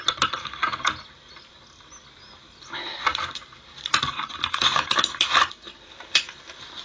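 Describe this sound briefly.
Irregular bursts of close rustling and clicking in several clusters, with quieter stretches between them.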